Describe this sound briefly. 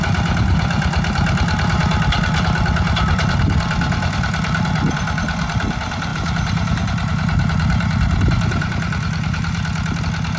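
Two-wheel walk-behind tractor's single-cylinder diesel engine chugging steadily under load as it pulls a plough through dry soil, with a few sharp knocks and clanks from the machine.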